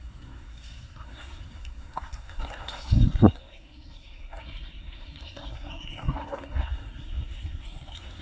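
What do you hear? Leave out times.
Birds chirping repeatedly in short high calls over a low steady rush of outdoor noise.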